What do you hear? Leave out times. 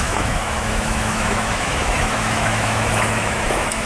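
Steady rush of water from a small waterfall and rocky stream, with a low steady hum underneath.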